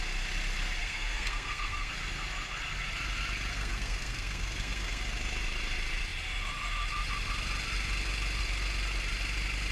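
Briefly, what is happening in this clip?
Racing go-kart engine running continuously under load, heard from a camera mounted on the kart, with a steady low hum and an even hiss over it. A short higher tone comes in briefly a few times.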